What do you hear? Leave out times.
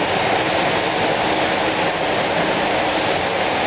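Steady, unbroken hiss of compressed-air spray guns applying spray-on chrome.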